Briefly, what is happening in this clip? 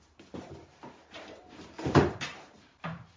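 Scattered knocks, clicks and rattles from handling and fitting a venetian blind's headrail and slats into its brackets.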